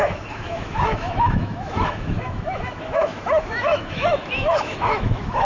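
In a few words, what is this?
dog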